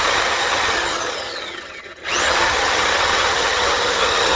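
Hercules corded variable-speed reciprocating saw running free with no blade load: a steady motor whine with the hiss of its cooling fan. About a second in the trigger is released and the whine falls as the motor spins down, stopping just past two seconds in; it is then pulled again and the saw quickly spins back up to a steady full speed.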